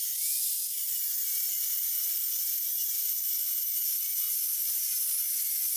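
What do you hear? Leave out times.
Angle grinder with a diamond cut-off wheel cutting into a steel bar, heard faintly as a steady high hiss with no low rumble.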